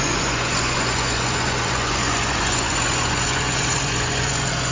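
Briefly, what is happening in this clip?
2017 Sitcharoen rice combine harvester running while it harvests: a steady low engine drone with a high whine above it that wavers in pitch.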